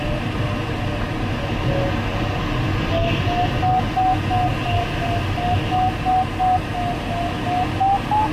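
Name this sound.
variometer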